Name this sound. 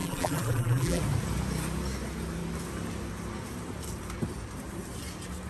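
vehicle engine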